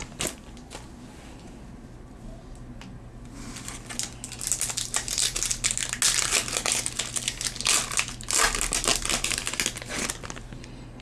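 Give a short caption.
Trading-card pack wrappers crinkling and tearing as Topps Chrome packs are opened and handled, in several bursts of rustling with quieter pauses between.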